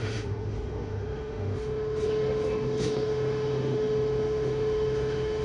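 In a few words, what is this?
inverter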